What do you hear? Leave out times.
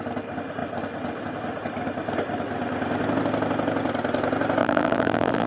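Motorcycle engine pulling away from a stop and accelerating.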